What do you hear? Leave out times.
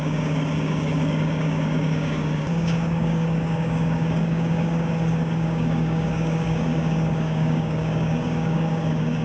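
Combine harvester with a 220 hp turbo diesel engine running steadily under load while cutting and threshing rice, a constant loud machine drone.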